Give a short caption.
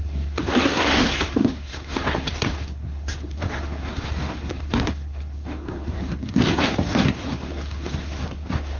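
Scattered light knocks and taps from cats moving about on a wooden floor.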